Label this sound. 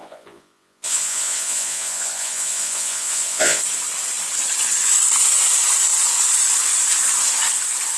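frying food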